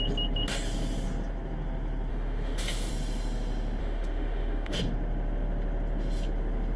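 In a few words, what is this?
fire engine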